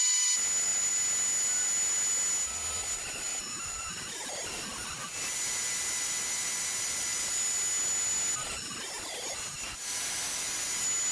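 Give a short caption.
Table saw running with a steady high-pitched whine, ripping a glued-up jarrah and karri end-grain board into strips.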